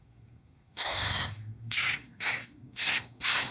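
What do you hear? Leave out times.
Five bursts of soapy water from a garden sprayer set to its shower pattern, hitting a leaf and wet soil. The first burst is the longest.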